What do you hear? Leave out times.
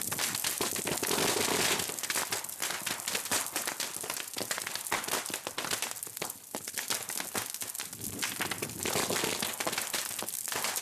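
Firecrackers popping densely and without a break in the blaze of a burning wooden royal boat.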